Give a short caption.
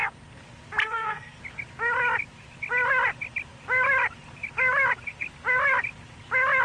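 Common quail calling.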